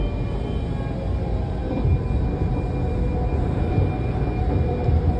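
Washington Metro train running steadily, heard from inside the railcar: a constant low rumble of wheels on rail with a faint steady whine.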